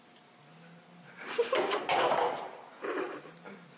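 A stack of disposable cups knocked off a table, clattering onto a hard floor in a quick burst of knocks about one and a half seconds in, with a few smaller knocks about a second later.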